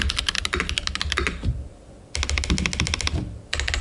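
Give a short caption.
Typing on an Ikki68 R2 custom mechanical keyboard with stock Boba U4T tactile switches on an aluminium plate and Domikey ABS keycaps: a fast, dense run of keystrokes.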